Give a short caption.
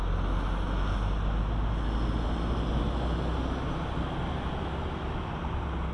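Wind rushing over the microphone of a handlebar-mounted camera on a moving bicycle, with road traffic passing.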